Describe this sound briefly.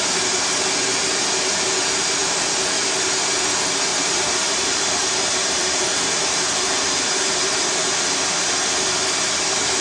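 Oxy-fuel gas torch flame playing on a steel front coil spring: a steady, even hiss with a low hum underneath. The spring is being heated cherry red so it softens and collapses, releasing its tension.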